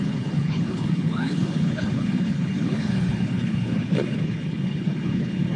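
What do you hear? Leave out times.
A procession of motorcycles riding slowly past one after another. Their engines rev up and drop back again and again over the steady running of many engines at low revs.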